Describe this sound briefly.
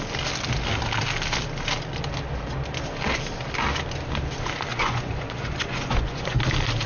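Scissors snipping through plastic packaging.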